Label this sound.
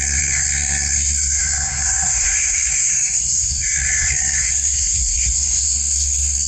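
sheep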